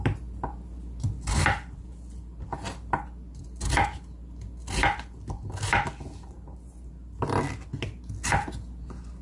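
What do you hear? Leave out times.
Kitchen knife cutting peeled raw potatoes into cubes on a thick wooden cutting board.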